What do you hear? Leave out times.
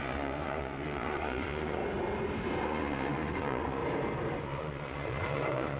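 Departing twin-engine jet airliners climbing out: the low rumble of a British Airways jet climbing away.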